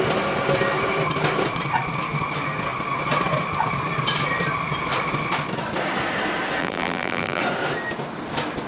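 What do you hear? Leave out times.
Overhead hoist lifting and shifting a heavy steel shaft slung in a chain.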